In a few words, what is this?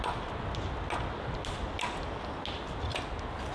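hammering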